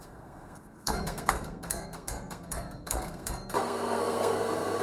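A quick run of sharp metallic knocks and clatter, then, about four seconds in, a bandsaw starts cutting: a steady, distant running sound with a low hum under it.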